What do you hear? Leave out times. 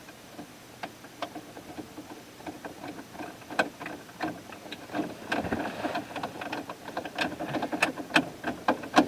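Hand screwdriver driving a screw into the radio's dash mounting kit.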